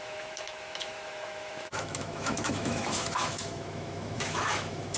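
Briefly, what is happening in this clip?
Kitchen utensil sounds: clattering and scraping in the first part.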